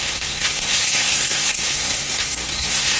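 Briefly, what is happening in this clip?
A few light clicks.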